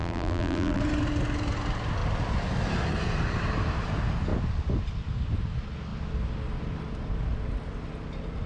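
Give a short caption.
Wind rumbling and buffeting on the microphone of a bicycle-mounted action camera while riding, mixed with rolling noise.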